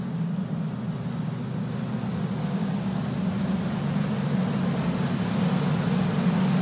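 Semi-truck driving through floodwater: a steady engine drone under the rushing hiss of water thrown up by the cab, growing louder as the truck comes close.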